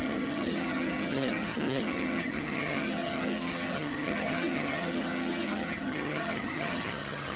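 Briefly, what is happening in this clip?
Dirt bike engine revving up and down again and again under changing throttle.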